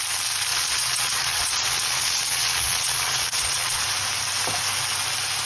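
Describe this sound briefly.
Food sizzling as it fries in hot oil in a pan.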